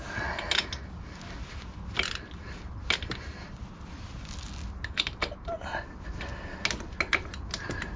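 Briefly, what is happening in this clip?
Socket ratchet clicking in irregular runs while bolts are done up on a motorcycle's rear wheel.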